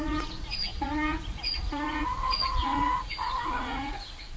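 Donkey braying: a run of repeated hee-haw calls, a little more than one a second, with a longer, higher-pitched note partway through.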